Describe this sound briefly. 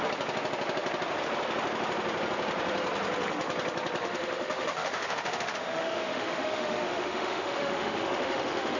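Lanz Bulldog tractor's single-cylinder two-stroke hot-bulb engine running, a loud, rapid, steady train of exhaust beats.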